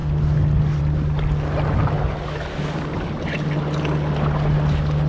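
A small boat's motor running with a steady low hum that dips briefly about halfway through, under wind on the microphone and water noise.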